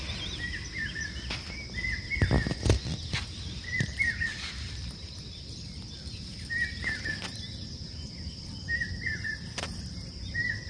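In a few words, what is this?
bird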